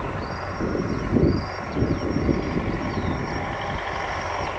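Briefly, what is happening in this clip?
Distant UTB U650 tractor's four-cylinder diesel engine running steadily as it pulls a disc harrow, with gusts of wind buffeting the microphone. Short high chirps, like small birds, repeat throughout.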